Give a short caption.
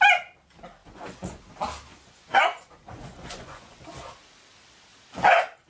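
Working-type cocker spaniel barking while at play.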